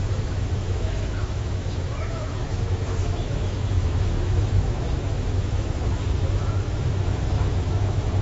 Rue de la Boulangerie, Saint-Denis, France - Médiatheque Centre Ville - 1st Floor Societe et Civilisation
A quiet library space for the 'Societe et Civilisation' section (recorded using the internal microphones of a Tascam DR-40)
25 May